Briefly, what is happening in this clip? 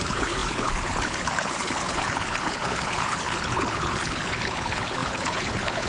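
Creek water running steadily, an even continuous rush.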